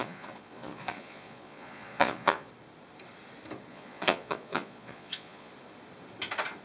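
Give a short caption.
Kitchen handling clatter: clusters of sharp metal clicks and knocks, three or four strikes at a time, repeating a few times.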